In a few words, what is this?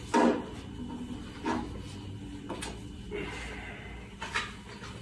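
whistling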